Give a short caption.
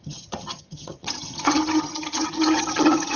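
A sharp click.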